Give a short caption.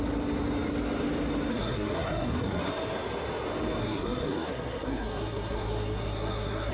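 JCB 214 backhoe's diesel engine running steadily.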